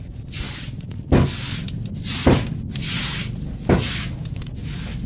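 Three sharp knocks, a little over a second apart, over a soft whooshing that swells and fades again and again.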